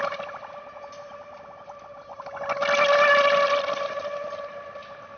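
Aquaphon, a large water-filled glass bowl, sounding a sustained tone with overtones and a fast fluttering wobble. It swells twice, just after the start and again about two and a half seconds in, then fades away.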